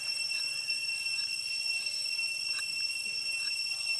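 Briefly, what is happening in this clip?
Steady, unbroken high-pitched drone of insects in the forest, one shrill tone with its overtones. Over it, scattered small clicks and scrapes of a knife whittling a stick and of corn husks being pulled off.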